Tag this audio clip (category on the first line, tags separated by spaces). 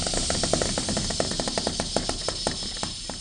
Sound effects > Other mechanisms, engines, machines
steam boiler engine field-recording furnace machine mechanical